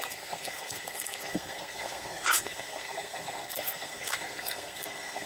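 Sparse light clicks and clinks of small steel parts being handled as the connecting-rod cap and its bolts come off a disassembled L-head mower engine, with one louder clink about two and a half seconds in and another a couple of seconds later.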